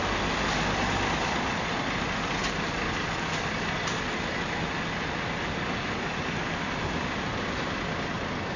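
Steady street noise with a motor vehicle engine running, the kind of truck or traffic rumble heard beside a road. There are two short sharp knocks, about two and a half and four seconds in.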